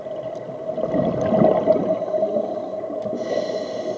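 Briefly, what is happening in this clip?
Scuba diver breathing through a regulator underwater: a slow rushing inhale.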